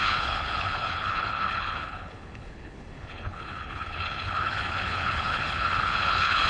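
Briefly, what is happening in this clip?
Paraglider in flight: airflow rushing over the camera microphone as a low rumble.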